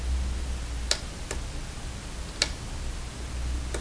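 Four sharp, separate clicks of a computer mouse, spaced unevenly over a few seconds, over a low steady hum.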